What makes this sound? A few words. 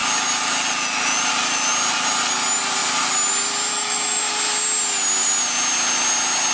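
rotary tool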